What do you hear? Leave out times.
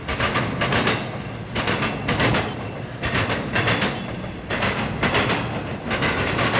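An intermodal freight train's cars rolling past close by: steel wheels clacking over rail joints in a quick, uneven rhythm over a continuous rumble and rattle.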